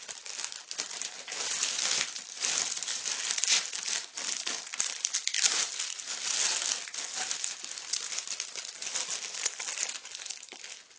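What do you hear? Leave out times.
Clear plastic bags crinkling without a break as books are handled and pulled out of their wrapping.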